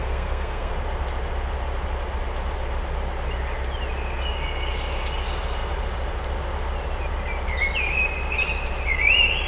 Quarentine Night birds - Olivais Centro Cívico, 1800-077 Lisboa, Portugal - Quarentine Night birds
During quarentine (March 2020), the night birds are more audible (active), because of the lack of human produced sound. Recorded from my window with a SD mixpre6 and a pair of Primo 172 Clippy's in AB stereo configuration (3 meters apart).